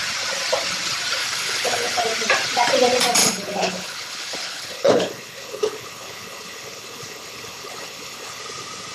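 Metal tongs scraping and stirring vegetables frying in a steel kadai, with sizzling. About five seconds in there is a sharp clank as the lid goes on, after which the frying is quieter.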